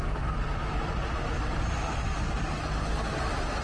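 City bus passing close by, its engine giving a steady low rumble, cut off abruptly just before the end.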